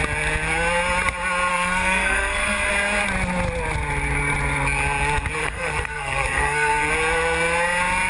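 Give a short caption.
125 cc two-stroke racing kart engine heard onboard at speed. Its pitch climbs steadily along the straights and drops sharply several times as the kart brakes for corners, with a few short knocks in between.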